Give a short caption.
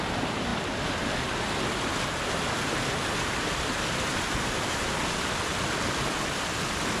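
Waterfall rushing.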